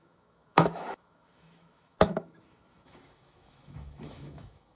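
Two sharp knocks about a second and a half apart, the first with a short rattling tail, then softer shuffling and rustling as someone moves in at a wooden table.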